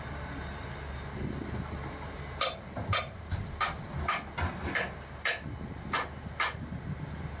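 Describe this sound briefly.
Heavy diesel engines of a Tata Hitachi 470 excavator and dump trucks running with a steady low rumble that swells now and then as the machine works.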